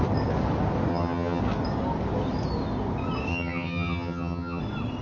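Low, steady rumble of a large cargo ship's engine passing offshore, fading out, with a flurry of short bird calls from about two and a half seconds in.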